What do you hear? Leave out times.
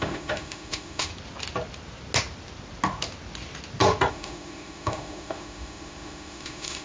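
Scattered sharp clicks and light knocks of K'nex plastic rods, connectors and wheels being handled and snapped together, with faint room tone between them.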